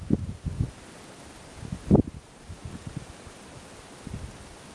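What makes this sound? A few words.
wind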